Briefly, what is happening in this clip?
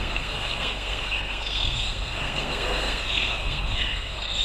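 Wind buffeting the microphone in uneven gusts, with a steady high-pitched whine.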